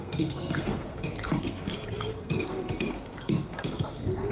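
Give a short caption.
Metal fork clinking and scraping against a plate while scooping up risotto.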